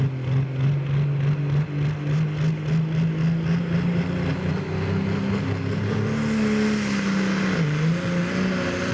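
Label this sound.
tractor engine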